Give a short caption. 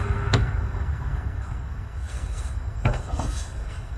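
An awl point scratching and pressing stitch-hole marks along the edge of a leather axe mask on a plastic cutting board, with the leather being handled.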